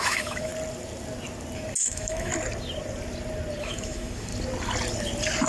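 Small waves lapping and trickling over a pebble beach, with a few short sharp noises, the loudest near the end, over a faint steady hum.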